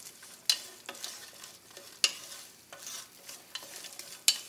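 Wooden spoon stirring cut green beans in hot oil in an enamel pot, knocking and scraping against the pot with sharp clacks about once a second over a faint sizzle.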